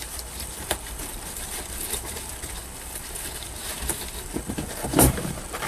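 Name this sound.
ribbon handling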